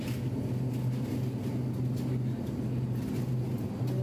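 Steady low hum with an even rushing noise over it, the constant drone of a supermarket's open refrigerated display cases and ventilation.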